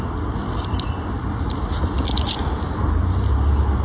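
Light clicks and rustles of Australian one-dollar coins being handled and swapped between the fingers, a few at a time, over a low steady rumble that grows a little louder near the end.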